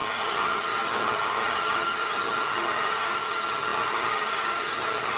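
Harbor Freight 12-volt winch motor running under power, turning a scissor jack's screw and opening the jack. It makes a steady, really loud electric motor whine.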